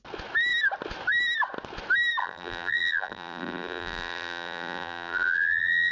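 A girl's high-pitched screams: four short shrieks that rise and fall, then one long held scream starting about five seconds in.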